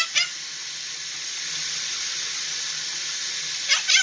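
Quaker parrot giving a quick run of three or four short, high chirps at the start and another run of four near the end, over a steady hiss.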